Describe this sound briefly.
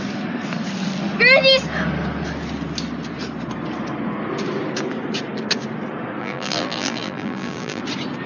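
A child's voice outdoors.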